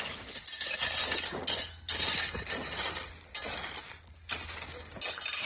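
A rake dragged through loose crushed-stone gravel (tout-venant 0/20), stones scraping and clinking, in repeated strokes with short pauses between them: levelling the fill and smoothing out track marks.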